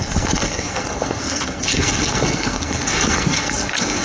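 A ferret scuffling and scrabbling on upholstery close by, with irregular soft clicks and knocks; the sharpest click comes at the very end.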